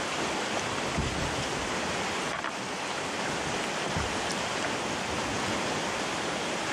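Steady wind noise on the microphone, with two brief low thumps, about a second in and about four seconds in.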